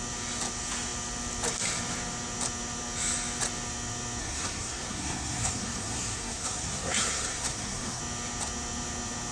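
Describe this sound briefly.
Steady electrical hum with a faint hiss, broken by a few faint clicks and short soft hisses.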